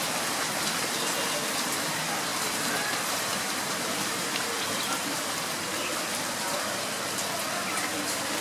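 Steady drizzle falling on garden foliage and surfaces: an even hiss of rain with scattered drop ticks.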